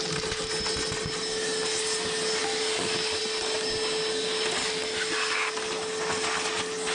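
Shop vac running steadily, its hose sucking dirt off a truck's floor carpet: an even rushing noise with a steady mid-pitched hum.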